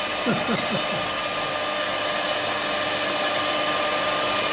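Small electric hand mixer running steadily, its beaters whipping matcha powder, sugar and hot water in a glass into dalgona foam.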